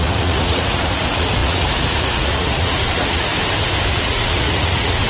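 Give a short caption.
Steady rush of water pouring over a concrete weir into a shallow creek, with some wind on the microphone.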